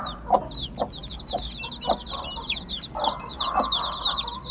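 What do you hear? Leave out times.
A brood of ten-day-old Aseel chicks peeping constantly, many high falling cheeps overlapping, while the hen gives lower clucks now and then. A few sharp taps stand out among them.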